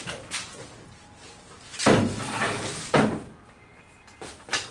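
Wooden oars knocking against an aluminum boat hull as they are handled, with several separate clunks, the loudest about two seconds in.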